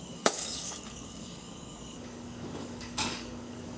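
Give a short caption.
A glass light bulb shattering.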